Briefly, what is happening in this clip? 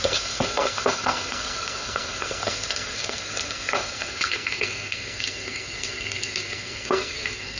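Diced pork fat sizzling and crackling in hot fat as it renders into lard in a small deep-fry pot, stirred now and then with chopsticks.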